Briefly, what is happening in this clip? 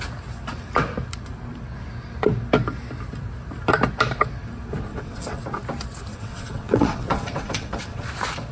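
Light knocks and clunks of a cast aluminium transmission tail housing being handled and offered up to a Subaru 5EAT transmission case.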